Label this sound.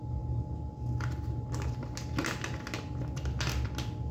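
plastic bag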